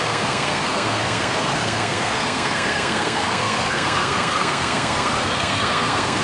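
Steady rush of running and splashing water from an indoor water park's play features, with faint distant voices.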